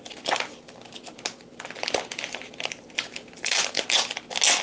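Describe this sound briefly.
Packaging crinkling and rustling as it is opened by hand to get at a folded quick start guide.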